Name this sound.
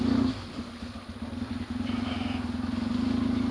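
motorcycle engine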